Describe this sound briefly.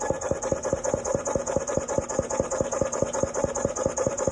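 Model Corliss steam engine running steadily, its valve gear and crank beating fast and evenly over a constant hiss.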